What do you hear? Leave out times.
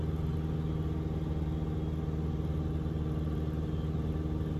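Piper Super Cub's piston engine heard from inside the cabin in flight, a steady drone with only slight shifts in tone a couple of times.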